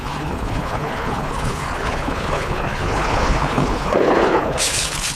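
Cardboard box of paint protection film being opened by hand. Near the end comes a second of crackly rustling of the cardboard and the roll's plastic wrap, over a steady background hiss.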